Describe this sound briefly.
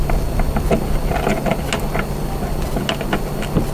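Irregular clicks and taps of a newly fitted cylinder lock and its latch on an RV baggage-compartment door, worked by hand as the lock is tested.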